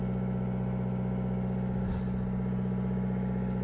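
A sportfishing boat's engine running at a steady, even drone.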